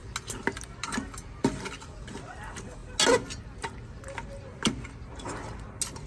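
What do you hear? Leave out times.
A slotted metal spoon stirring meat in an aluminium pressure cooker, scraping and knocking against the pot.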